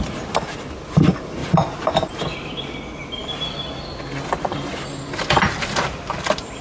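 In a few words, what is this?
stones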